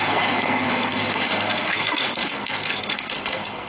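Toothed rubber timing belt being worked off the pulleys of a Toyota 3.3L V6 by hand, with the tensioner slackened: faint rubbing and scattered light clicks over a steady low hum.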